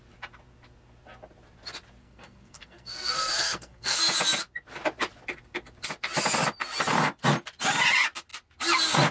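Cordless drill-driver run in about six short bursts, each about half a second long, after a few faint clicks.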